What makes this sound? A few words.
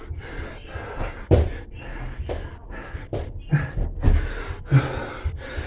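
breathing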